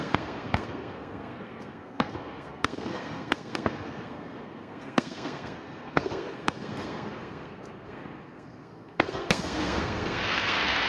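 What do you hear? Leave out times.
Fireworks display.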